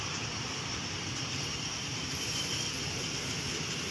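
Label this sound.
freight train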